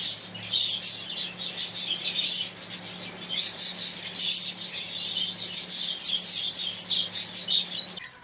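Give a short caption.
A large colony of budgerigars chattering together: a dense, continuous mass of warbling chirps from many birds at once over a steady low hum.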